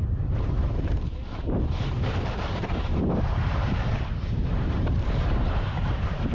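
Wind buffeting the microphone over the hiss and scrape of skis carving turns on groomed snow. The scraping swells and fades with each turn.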